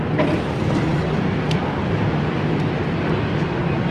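A steady background rumble, with a few small sharp clicks of plastic building bricks being handled and pressed together.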